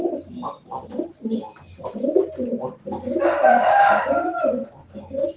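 Several domestic pigeons cooing, short low calls overlapping in quick succession. A louder, higher call lasting about a second comes about three seconds in.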